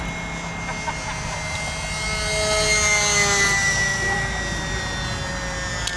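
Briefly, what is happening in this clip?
A micro electric RC biplane's motor and propeller whining overhead, its pitch sliding up and down as it manoeuvres and changes throttle.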